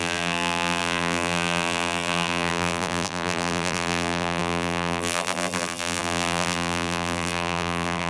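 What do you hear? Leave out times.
Petrol chainsaw running steadily at high revs.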